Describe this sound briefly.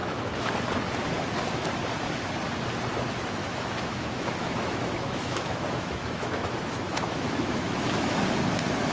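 Small waves washing onto a sandy shore, an even wash of surf.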